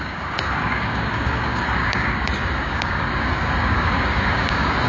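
A full-face motorcycle helmet being handled and pulled on: several sharp clicks and knocks over a steady low outdoor rumble.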